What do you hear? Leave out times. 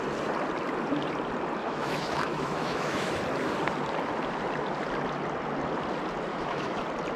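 Small, shallow stream running steadily over a rocky riffle: a continuous, even rush of water, with a few faint brief rustles.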